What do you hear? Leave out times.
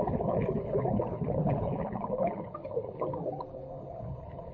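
Scuba diver breathing underwater through a regulator.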